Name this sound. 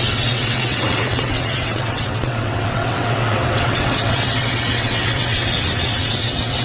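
welding arc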